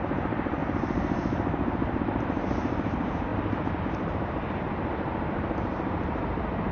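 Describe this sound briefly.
A steady, loud rumbling noise that runs unbroken, with no clear beat or pitch change.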